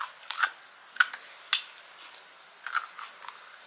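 Crisp, hard panipuri shells crunching as they are chewed close to the microphone: a string of short, sharp, irregular crunches, the loudest about a second in and just after.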